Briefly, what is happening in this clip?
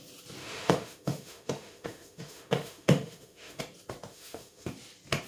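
Hands patting and pressing risen bread dough flat on a countertop to knock the gas out of it.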